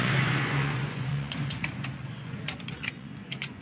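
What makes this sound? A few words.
vehicle, distributor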